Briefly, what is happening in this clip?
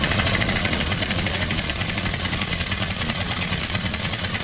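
Pneumatic impact wrench on a long extension, hammering as it torques the nut of a Hendrickson trailer suspension pivot bolt.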